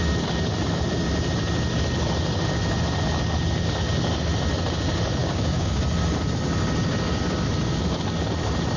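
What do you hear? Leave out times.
Helicopter rotor and engine noise heard from inside the cabin in steady flight: loud and even, with a thin steady whine over the low rumble.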